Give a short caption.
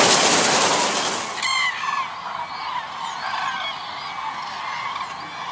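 Heavy rain falling in a loud, steady hiss.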